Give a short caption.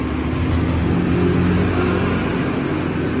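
Porcelain bowls and metal ladles clinking now and then as food is dished up, over a steady low hum.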